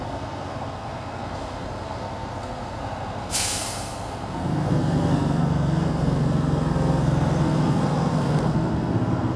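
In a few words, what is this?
snow blower truck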